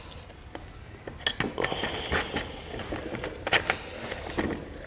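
Handling clicks and light scraping as a Rhino-Rack SX roof-rack foot is worked into the channel of a Vortex Aero crossbar by hand, with a few sharp clicks about one and a half, three and a half and four and a half seconds in.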